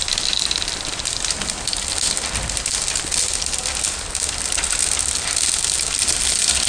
Content warning
Recorded using the Zoom H1N, Record the sound of burning leaves.
No edit.
ambience, ambient, binaural, burning, field-recording, stereo